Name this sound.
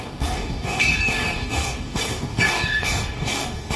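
locomotive bell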